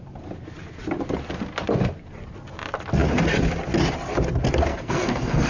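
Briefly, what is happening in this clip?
Handling noise of a cardboard shipping carton: a few light taps and clicks.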